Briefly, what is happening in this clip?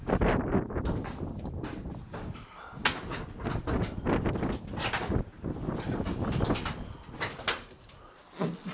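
Wind buffeting a hand-held camera's microphone, with irregular knocks and rustles from the camera being carried.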